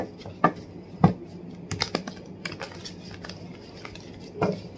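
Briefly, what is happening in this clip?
A deck of tarot cards being shuffled by hand: irregular snaps and taps of cards striking one another, a few of them louder.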